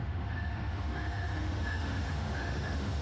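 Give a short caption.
Amtrak passenger train led by two GE P42DC diesel-electric locomotives approaching and passing close by.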